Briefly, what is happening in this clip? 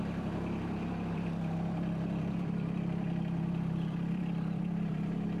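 John Deere 2210 compact tractor's diesel engine starting from cold.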